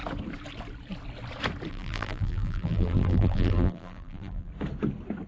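Water splashing as a hooked giant trevally thrashes at the surface beside the boat and is grabbed by hand. About two and a half seconds in there is a loud low rumble lasting about a second that cuts off suddenly.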